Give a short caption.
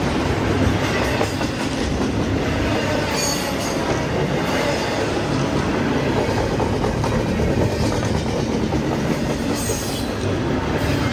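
Double-stack intermodal freight train's well cars rolling past close by: a steady loud rumble and clatter of steel wheels over the rail joints, with brief high wheel squeals a few times.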